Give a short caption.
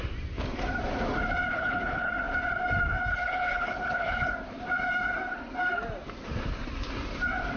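Mountain bike descending a dirt trail, with steady wind and tyre rumble.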